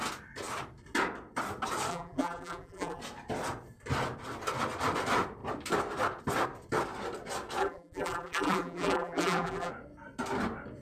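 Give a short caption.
Homemade hand scraper rasping across the loft floor in quick repeated strokes, scraping off dried pigeon droppings, with a few short pauses.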